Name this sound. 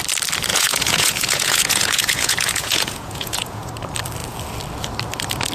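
food wrapper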